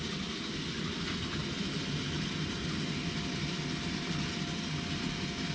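Steady running-water noise of a still's recirculating cooling water, flowing through the hoses and back into its reservoir, with a faint steady tone underneath.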